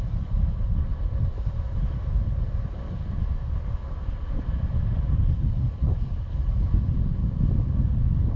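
Wind buffeting the microphone of a bicycle coasting downhill at speed: a steady, churning low rumble that rises and falls with the gusts.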